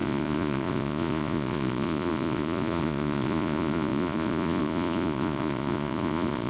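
Kubota DC-70 combine harvester's diesel engine running steadily while the machine harvests rice, a constant even drone with no change in speed.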